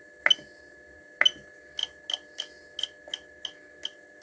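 Rotary knob of a TECH ST-480 boiler controller being turned and pressed through its menus, each step giving a short sharp click. Two stronger clicks come near the start, then a run of lighter clicks at about three a second, over a faint steady hum with a thin high whine.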